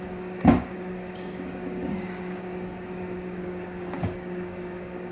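Apple pieces dropped into the plastic feed chute of a food processor: a sharp knock about a second in and a softer one near the end, over a steady electrical hum.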